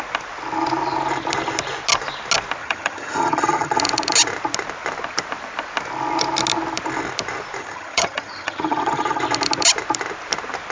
Oberwampach, Luxembourg - Spruce crunches
Two collapsed spruce trees, posed on a big alive spruce. The very small wind makes some quiet crunches on the barks.
1 July 2018, 10:40